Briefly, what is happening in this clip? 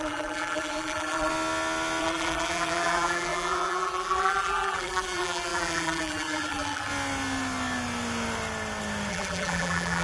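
Yamaha FZR250R's inline-four engine heard from the rider's seat, running on through the bends with its pitch rising and falling gently.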